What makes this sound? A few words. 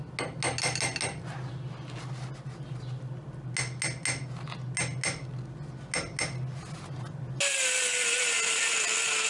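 angle grinder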